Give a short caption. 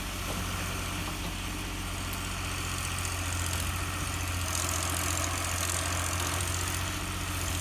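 Schaeff wheeled excavator's diesel engine running steadily under hydraulic load while digging and loading soil, its pitch rising briefly a few times as the boom and bucket work.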